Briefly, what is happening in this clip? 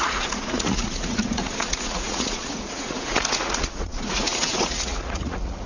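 Snow crunching and bare frozen branches scraping and snapping against clothing as a person crawls through brush, a run of irregular crackles and scrapes.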